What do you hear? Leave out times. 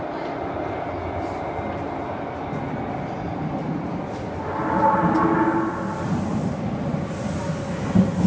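Linear-motor subway train approaching an underground platform.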